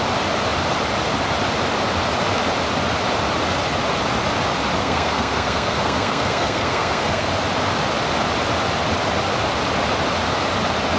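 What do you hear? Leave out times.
River rapids: white water rushing and churning over rocks in a steady, continuous wash of noise.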